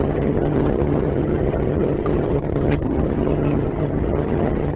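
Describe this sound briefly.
Steady loud roar of a fire hose nozzle spraying a water stream onto a gas-fed flame at a rail tank car training prop, the fire and the rushing water blended together.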